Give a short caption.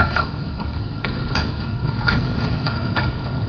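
Irregular light metal clicks of an open-end wrench shifting on a nut welded to a snapped intake-manifold bolt, as the lubricated bolt is slowly worked back and forth to ease it out of the engine block.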